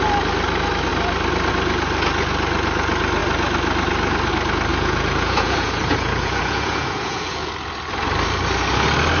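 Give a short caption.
Fiat 480 tractor's diesel engine running steadily under load as it pulls a heavy trolley of sand through loose soil.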